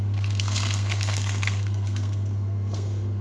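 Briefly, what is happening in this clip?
Packaging crinkling and goods being handled.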